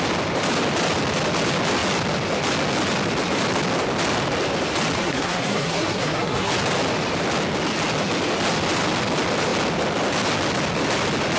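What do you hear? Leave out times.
Mascletà firecrackers going off in a dense, loud barrage.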